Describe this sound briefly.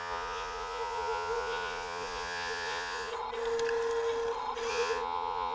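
Huina RC dump truck's tipper motor whining as the bed lifts, its pitch rising slowly.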